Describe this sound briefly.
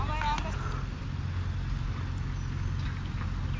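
Steady low wind rumble on a helmet-mounted GoPro's microphone.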